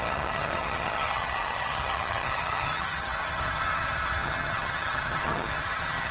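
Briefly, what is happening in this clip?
Heat gun blowing steadily, a constant airy hiss with a thin motor whine, warming paint protection film so it turns tacky and stretches around the bumper's corners.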